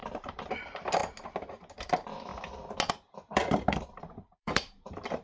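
Plastic stamping supplies being handled on a craft mat: an irregular run of quick clicks, taps and knocks, much like typing.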